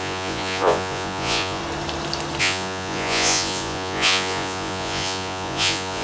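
Hands squeezing the juice out of finely grated raw potato: several short, soft squelches and drips of liquid falling into a glass bowl, a second or so apart.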